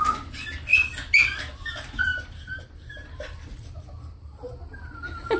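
A dog whining in a string of short high-pitched calls, two of them louder yelps about half a second in, then a longer drawn-out whine near the end.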